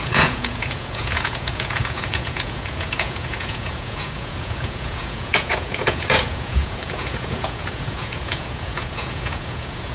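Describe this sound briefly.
Scattered small clicks and taps as a small Phillips screwdriver turns the screws and the bottom cover of a Lenovo ThinkPad X1 Carbon laptop is pressed back into place.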